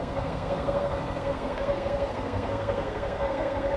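Motorcycle engine running steadily at low revs, close to the microphone.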